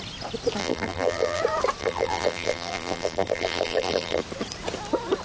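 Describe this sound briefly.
A flock of chickens clucking and calling continually as they feed.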